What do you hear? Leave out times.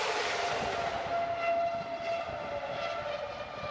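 Ferrari Formula 1 car's engine at full throttle passing, its high note dropping in pitch as it draws away and fades. It carries on as a distant whine from around the circuit, climbing in pitch and stepping back down at each gear change.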